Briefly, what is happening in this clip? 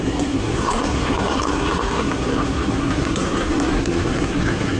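A hot drink poured in a thin stream into a ribbed glass tumbler, splashing and fizzing as a froth builds up while the glass fills.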